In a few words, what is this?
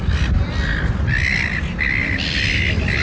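seagull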